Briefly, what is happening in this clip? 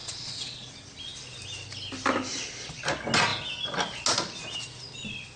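Ratchet spanner clicking and metal tool clinks while adjusting the track rod end on a lawn tractor's front steering.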